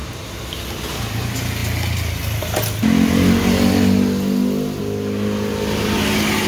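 A motor vehicle engine running at a steady pitch, growing louder and fuller about two and a half seconds in, with a light click just before.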